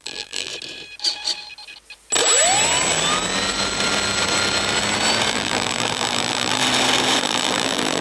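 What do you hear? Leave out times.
Model plane's motor and propeller heard from the onboard camera.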